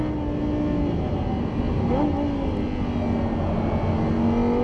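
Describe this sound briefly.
Audi R8 V10 Plus's 5.2-litre V10 heard from inside the cabin, its pitch rising and falling through the gears.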